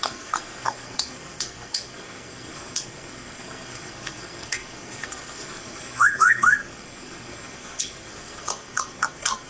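Congo African grey parrot vocalising: a string of short sharp clicks and chirps, then three quick rising whistles about six seconds in, and a quick run of short chirps near the end.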